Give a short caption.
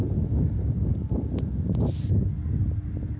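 Footsteps crunching on wood-chip mulch, a dense irregular low crunching.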